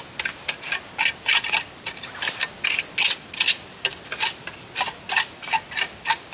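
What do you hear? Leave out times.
A steel bricklayer's trowel knocking on bricks and scraping cement mortar.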